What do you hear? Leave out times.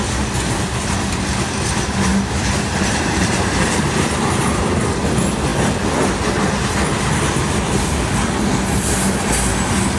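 Freight cars of a slow mixed freight train rolling past, the wheels clacking over the rail joints, over a steady low hum.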